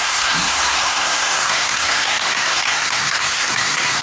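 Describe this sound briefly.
Studio audience applauding, a steady patter of many hands clapping.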